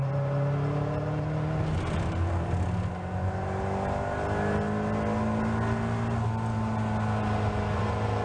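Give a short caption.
Caterham Seven race car engine heard from the cockpit, accelerating hard out of a slow corner and pulling through the gears.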